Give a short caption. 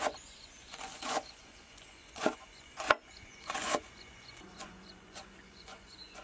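Kitchen knife chopping fresh herbs on a wooden cutting board.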